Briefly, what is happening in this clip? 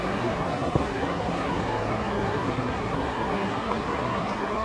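Steady rushing of river current.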